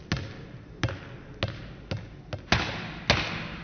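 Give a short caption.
A basketball being dribbled on a hard gym floor: about a dozen single bounces, each echoing through the large hall.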